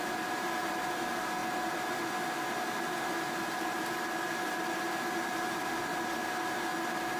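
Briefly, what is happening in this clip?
Steady electrical hum from a running 24 V power inverter, several fixed tones held over a hiss, unchanging throughout.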